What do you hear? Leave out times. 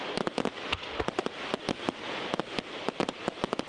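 Aerial fireworks display.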